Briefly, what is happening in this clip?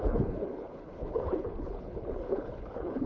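Water sloshing and gurgling around a camera held at the water's surface by a swimmer, rising and falling unevenly.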